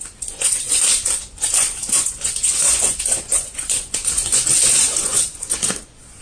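Plastic packaging crinkling and rustling in irregular bursts as it is handled, densest through the middle and dying down near the end.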